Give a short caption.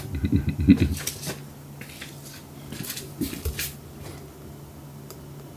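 A kitten pawing and swatting at another cat on a carpeted cat tower.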